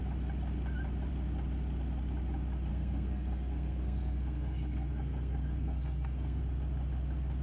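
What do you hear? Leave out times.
Caterpillar D4H bulldozer's diesel engine running steadily as the dozer pushes dirt.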